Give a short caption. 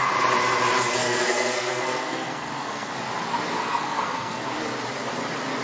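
Two-stroke Rotax race kart engines on track.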